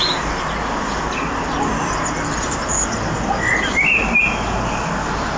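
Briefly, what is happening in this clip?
Songbirds singing: short, scattered whistled notes and chirps, a few at a time, over a faint, steady low background rumble.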